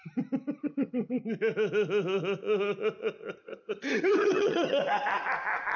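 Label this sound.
laughter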